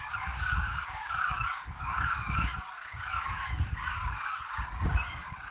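A large flock of demoiselle cranes calling all at once, a dense, continuous chorus of overlapping calls. Wind buffets the microphone with irregular low rumbles.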